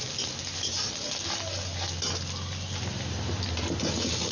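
Onions sizzling in hot oil in a metal wok, stirred and scraped with a metal spatula, with a few sharp clicks of the spatula on the pan. Near the end the sizzle grows louder as cut potato pieces are dropped into the hot oil.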